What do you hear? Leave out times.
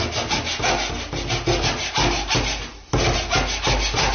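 Small hand hacksaw cutting through a plastic hose with a metal core, in rapid back-and-forth strokes broken by a few short pauses.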